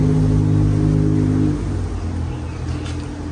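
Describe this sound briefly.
Casablanca Mercury ceiling fan running, its Samsung K55 motor giving a steady multi-tone hum.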